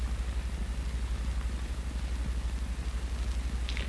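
Steady low hum with faint hiss from an old film soundtrack. Its level flutters quickly and evenly.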